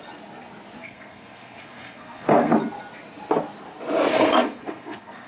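A cup knocking and clinking against a glass mixing bowl as ingredients are tipped in. There is one sharp knock about two seconds in, a couple of lighter taps, then a short rattling clatter about a second later.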